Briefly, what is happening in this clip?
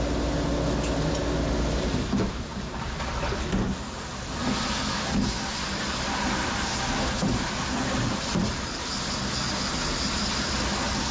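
Steady mechanical drone of commercial dish-room machinery running.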